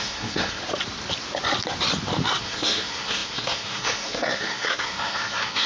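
Boxer dog gnawing and tugging at a knobbly rubber bicycle tyre right by the microphone: a dense run of irregular clicks and scrapes of teeth on rubber, mixed with the dog's breathing.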